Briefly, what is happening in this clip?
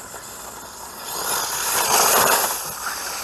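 Redcat Terremoto 10 brushless 4x4 RC monster truck on a 3S battery driving over dry straw and dirt.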